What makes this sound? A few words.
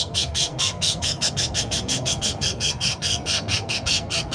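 budgerigar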